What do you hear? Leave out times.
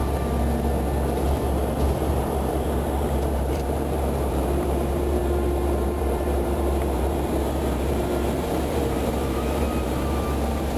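Engines of a large military aircraft droning steadily, heard from inside the flight deck in flight.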